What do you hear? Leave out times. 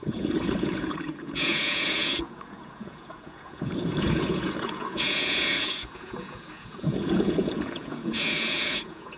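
Scuba diver breathing through a regulator underwater.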